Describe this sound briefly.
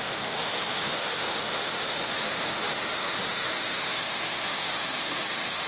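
Märklin H0 model trains rolling on hollow sheet-metal M-track: a steady rushing rumble from the wheels and the tinplate track bed, its tone shifting a few times.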